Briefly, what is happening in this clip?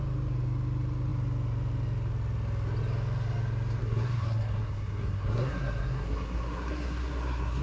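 Polaris Sportsman ATV engine running steadily while riding.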